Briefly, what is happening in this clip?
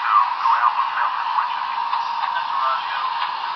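Sound decoders of HO-scale GE ES44AC model locomotives playing diesel engine running sounds through small onboard speakers, thin with little bass.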